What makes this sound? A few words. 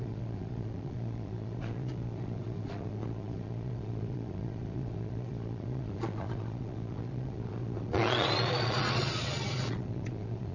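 power tool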